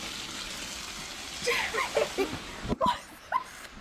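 Hot vegetable oil sizzling and spattering loudly as silkworm pupae go into the pan and the oil flares up into flames. From about halfway, startled cries, with a sharp knock about three seconds in.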